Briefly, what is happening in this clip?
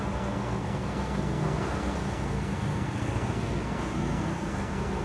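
Steady low mechanical hum at a constant pitch, from a running machine such as an engine or air-conditioning unit.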